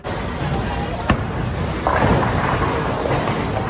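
Rumbling din of a bowling alley: balls rolling down the lanes and striking pins. There is one sharp knock about a second in, and the rumble grows louder about halfway through.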